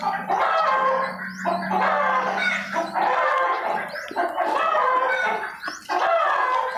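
Chickens clucking and calling again and again, with a low steady drone through the first half.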